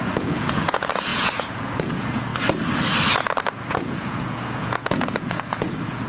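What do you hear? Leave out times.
Hand-made skyrockets being fired in succession.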